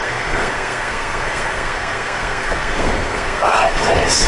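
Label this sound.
cooling fan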